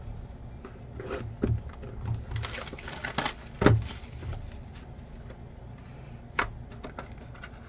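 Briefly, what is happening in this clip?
Trading cards and their packaging handled on a tabletop: short rustles of card packs and wrappers, with scattered light taps and knocks as cards and boxes are set down.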